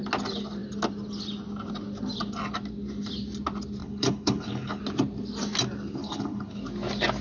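Irregular plastic clicks and scrapes as fingers work an H7 halogen bulb and its wiring connector into the back of a BMW E60 headlight housing, the sharpest knocks about four and five and a half seconds in. A faint steady hum runs underneath.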